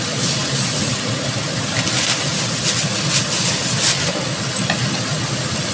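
Spiced sauce bubbling in a wok over a gas burner: a steady low rumble and hiss with scattered sharp pops, most of them about two to four seconds in.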